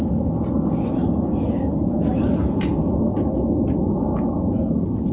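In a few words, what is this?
rumble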